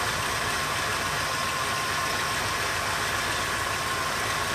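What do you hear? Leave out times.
Small-block Chevy V8 idling steadily with an even, rapid pulse, an engine that doesn't run very well and is being tuned.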